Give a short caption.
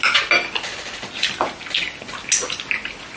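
Mealtime eating sounds: chewing on chicken feet in pepper soup, with irregular sharp clicks and taps of cutlery against plates and dishes.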